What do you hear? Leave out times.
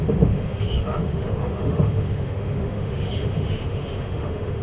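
Running noise of a 285-series sleeper train, heard from inside a compartment: a steady low rumble of wheels on rail.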